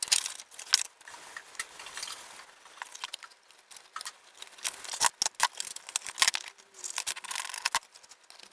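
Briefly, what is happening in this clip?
Thin paperboard cookie box handled and pulled open along its folds and seams: repeated rustling, scraping and short tearing sounds of card.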